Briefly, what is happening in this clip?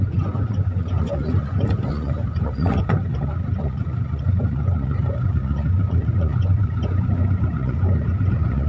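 Engine and road noise heard from inside the cabin of a moving Kolkata yellow taxi, a Hindustan Ambassador: a steady low drone with a faint steady high whine, and a few brief knocks or rattles.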